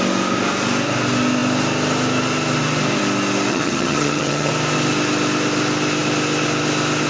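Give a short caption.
Supercharged Mazda Renesis 13B two-rotor rotary engine running on an engine dyno.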